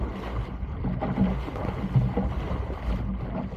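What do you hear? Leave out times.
Water rushing and splashing against the pram bow of a SCAMP sailing dinghy under way, with irregular splashes as it meets the chop, and wind buffeting the microphone underneath.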